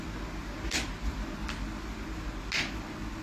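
Two sharp clicks, about half a second in and about two and a half seconds in, with a fainter click between them, over faint room noise.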